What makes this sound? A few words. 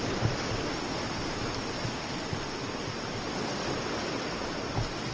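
river rapids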